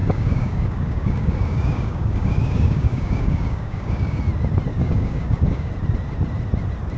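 Steady low rumble of a car driving, with wind buffeting the microphone.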